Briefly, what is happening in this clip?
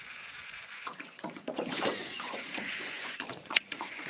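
A baitcasting reel cast and retrieve.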